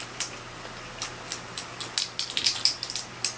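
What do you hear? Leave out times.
Close-up eating sounds: chewing, with many sharp crackles and clicks of grilled shrimp shells being cracked and peeled by hand.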